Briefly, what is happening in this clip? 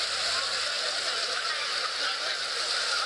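Steady hiss of water running over the paving of a shallow walk-through water feature, with crowd chatter faintly underneath.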